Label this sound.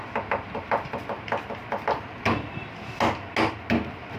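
knocking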